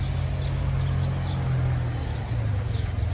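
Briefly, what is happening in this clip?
Town street traffic.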